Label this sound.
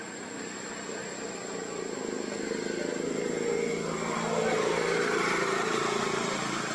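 engine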